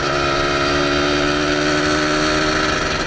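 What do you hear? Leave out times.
ATV engine under way at road speed.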